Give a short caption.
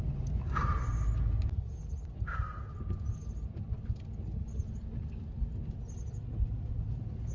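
A motor vehicle running with a steady low rumble.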